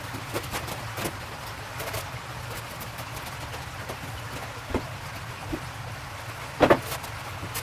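Polystyrene foam panels being handled and pushed into a frame: scattered light knocks and scrapes, the loudest a sharp knock about six and a half seconds in, over a steady low hum.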